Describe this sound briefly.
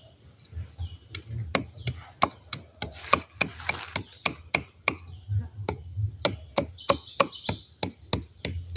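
Knife blade chopping and scraping rotten bark and wood out of a stem-canker wound on a durian trunk. It starts as light scraping and picking.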